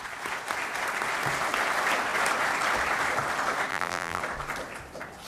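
Applause from a seated audience of delegates at the close of a speech. It swells over the first two seconds and dies away shortly before the end.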